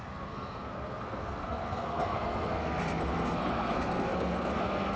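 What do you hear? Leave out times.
City tram passing close by on its street track.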